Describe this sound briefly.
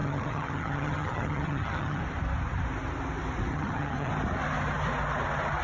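Wind rumbling on a phone microphone outdoors.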